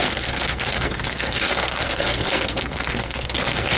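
Clear plastic bag crinkling in irregular crackles as hands unwrap a new set of multimeter test leads from it.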